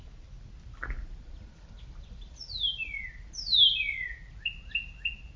Audio recorded by Helen Geglio. Buffalo wallowing in pond and nearby birds. Recorded at an Arts in the Parks Soundscape workshop at Ouabache State Park, Bluffton, IN. Sponsored by the Indiana Arts Commission and the Indiana Department of Natural Resources.
21 July 2019, ~16:00